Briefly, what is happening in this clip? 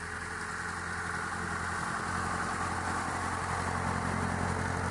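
Antique open touring car's engine running as the car drives up toward and past, growing steadily louder as it approaches.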